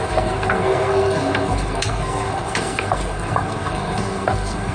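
Minced garlic sizzling in a little hot oil in a wok, stirred with a wooden spatula that scrapes and taps against the pan at irregular intervals. The garlic is being fried until fragrant.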